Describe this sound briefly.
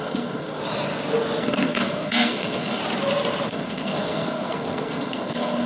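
Small clicks and taps of a screwdriver and parts being handled on an opened ThinkPad R61i laptop's plastic chassis around the CPU heatsink.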